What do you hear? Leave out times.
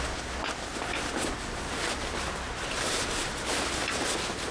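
Nylon chair fabric rustling and swishing in short bursts as a rolled-up ENO DL Lounger camping chair is worked down into its nylon carry bag, with a few sharp clicks from the packed poles.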